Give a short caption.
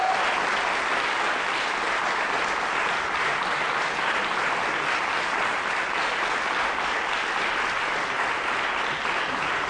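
Audience applauding.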